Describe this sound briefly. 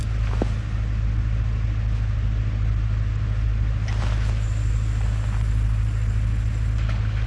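A steady low rumble runs throughout. Over it, a feeder rod is cast.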